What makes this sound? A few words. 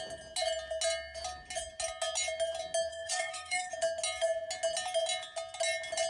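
cowbell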